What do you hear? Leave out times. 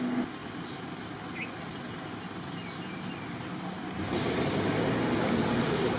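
Ambulance and fire truck engines running amid outdoor street noise, with a steady hum in some stretches. The sound changes abruptly several times where the footage is cut.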